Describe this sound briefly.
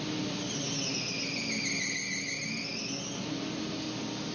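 Stationary belt sander with a coarse 40-grit belt running under load as a wooden stair tread is sanded on it. The sound is a steady, loud machine noise.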